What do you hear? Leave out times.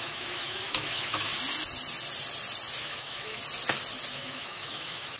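Onions, tomatoes and garlic sizzling in hot oil in a frying pan, a steady hiss with scattered small clicks.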